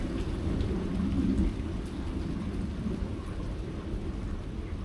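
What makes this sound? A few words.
thunder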